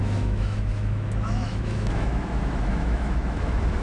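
Car driving, heard from inside the cabin: a steady low rumble of engine and road noise.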